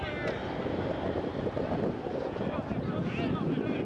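Wind buffeting the camcorder microphone in a loud, rough rumble, with shouting voices breaking through near the start and again about three seconds in.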